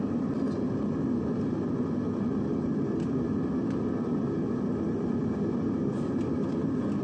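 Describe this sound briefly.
Propane burner of a Devil Forge melting furnace running with a steady roar while melting copper, with a few faint clicks scattered through it.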